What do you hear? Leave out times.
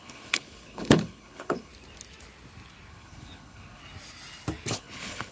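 Driver's door of a Toyota Tacoma pickup being unlatched and opened.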